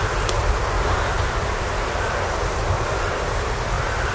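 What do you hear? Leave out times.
Steady outdoor background noise with a low rumble, and faint, repeated high-pitched insect chirping.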